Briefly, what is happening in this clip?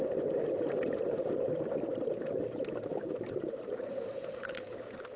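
Underwater sound on a scuba dive: a steady, muffled water rush that swells and fades slowly.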